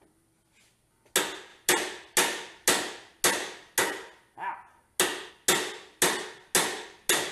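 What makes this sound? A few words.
hammer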